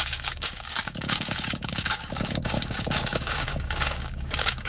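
Plastic candy wrapper crinkling and crackling as it is torn open and handled, a dense run of rapid crackles.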